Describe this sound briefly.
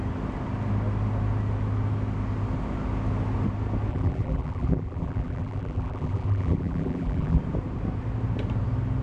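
Steady low drone of an idling heavy engine with road traffic noise.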